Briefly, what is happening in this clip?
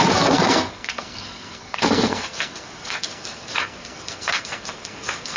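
Small robot's electric motors whirring in short bursts as its shell segments and legs move.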